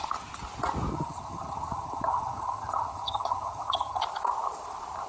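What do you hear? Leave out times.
Tennis balls knocking: racket strikes and ball bounces on the court at irregular spacing.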